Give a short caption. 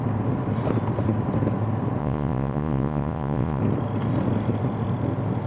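Steady low drone of engine and road noise heard from inside a moving vehicle's cabin.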